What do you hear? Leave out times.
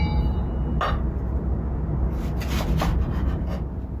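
Kitchen prep sounds.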